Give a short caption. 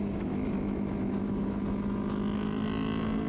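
Honda PCX150 scooter's single-cylinder engine droning at a steady cruise, its pitch holding nearly level, with road and wind noise underneath.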